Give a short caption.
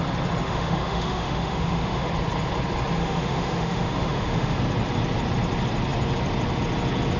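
Scania R410's 13-litre six-cylinder diesel idling steadily, heard from inside the truck's cab.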